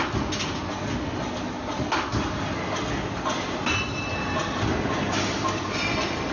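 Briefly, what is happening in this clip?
Hydraulic angle-steel punching and cutting machine at work: a steady hum from the machine.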